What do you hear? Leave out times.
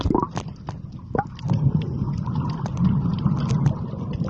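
Muffled underwater water noise picked up by the camera: a low, uneven rumble that swells and fades in long surges, with scattered clicks and gurgles.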